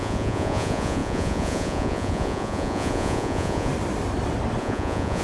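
Subway train running on the rails: a loud, steady rumble of wheels on track.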